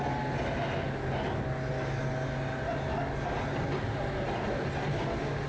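JR 119 series electric train running at speed, heard from inside the car: a steady rumble of wheels on rail under a low motor hum, with a faint high whine that comes and goes.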